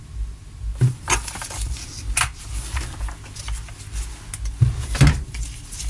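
A few sharp clicks and knocks of small objects handled on a workbench, the loudest about five seconds in, over a low steady hum.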